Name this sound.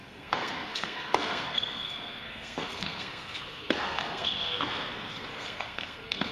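tennis ball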